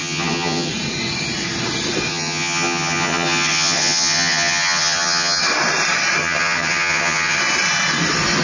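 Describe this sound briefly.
A corded electric machine running steadily: a continuous hissing whine with no breaks.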